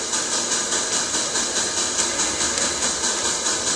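Small electric model train locomotive running on the track, its motor and gears whirring with a hissing sound that pulses about four to five times a second. It starts abruptly just after the start. The engine is one that runs poorly and needs help getting going.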